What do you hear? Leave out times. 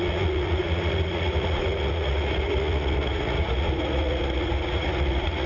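Spec Miata's four-cylinder engine pulling hard on track. Its pitch climbs slowly and drops back at a few gear changes, under heavy wind rumble on the outside-mounted microphone.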